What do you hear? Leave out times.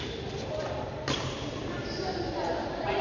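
Voices talking in a large, echoing badminton hall, with scattered sharp knocks and thuds from rackets, shuttlecocks and feet at irregular intervals.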